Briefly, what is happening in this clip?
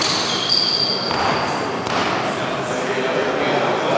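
Echoing gymnasium ambience: indistinct voices of players talking across the hall, with occasional thuds of basketballs bouncing on the hardwood court.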